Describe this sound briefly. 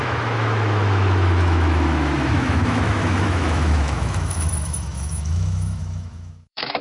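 A car driving by.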